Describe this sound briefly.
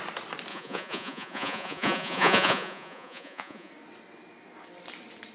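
Packaging rustling and crinkling as a wrapped pack is pulled out of a cardboard case.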